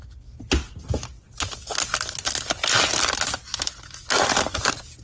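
A baseball card pack's foil wrapper crinkling and tearing open in a few loud bursts.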